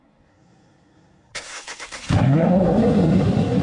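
A car engine starting: a brief run of starter cranking about one and a half seconds in, then the engine catches with a loud rising rev and settles into a steady run.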